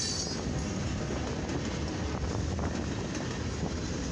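Freight cars of a passing mixed freight train rolling by close at hand: a steady rumble of wheels on the rails with clatter from the trucks.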